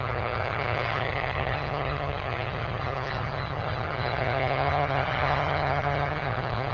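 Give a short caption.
Rural outdoor ambience.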